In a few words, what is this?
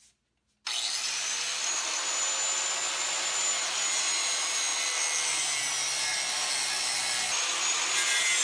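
angle grinder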